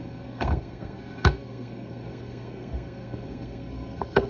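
A few short thumps and knocks from pizza dough and flour being handled on a kitchen counter during reflouring: one just under a second in, a sharper and louder one soon after, and a last pair near the end. A steady low hum runs underneath.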